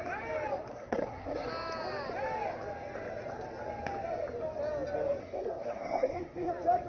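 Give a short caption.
Voices of ballplayers and spectators calling and chattering across a youth baseball field.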